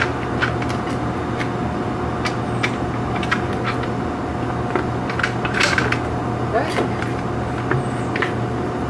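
Scattered clicks and taps of straps, buckles and rack hardware being handled as a kayak is strapped into a Yakima Showdown load-assist roof rack, over a steady low hum.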